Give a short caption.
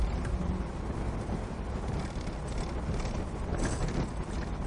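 1962 Corvette's 300 hp 327 cubic-inch small-block V8 running as the car drives at highway speed, heard from the open convertible cockpit along with steady wind and road noise.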